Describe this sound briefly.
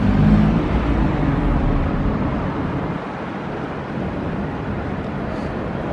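City street traffic: cars and taxis running and driving by on the road.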